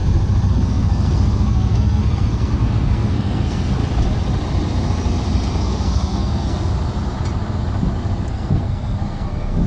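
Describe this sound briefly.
Semi truck's diesel engine running with a steady low rumble as the tractor-trailer pulls slowly past.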